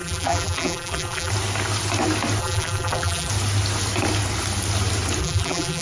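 Sliced onions, garlic and cashews sizzling in hot oil in a nonstick kadhai, with the spatula scraping and knocking against the pan as they are stirred. A steady low hum runs underneath.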